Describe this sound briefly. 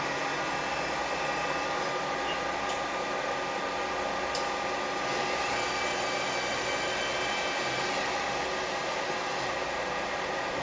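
Radiotherapy linear accelerator running its pre-treatment imaging scan: a steady whirring hum with several steady tones and a few faint clicks.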